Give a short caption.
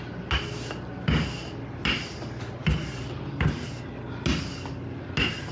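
Wooden rolling pin rolling out pie crust dough on a floured board.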